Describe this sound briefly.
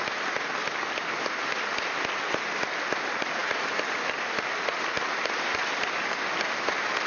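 Concert audience applauding steadily.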